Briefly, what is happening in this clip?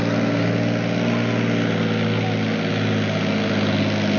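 Leopard 2 tank's MTU V12 twin-turbo diesel engine running under heavy load while dragging a pulling sled.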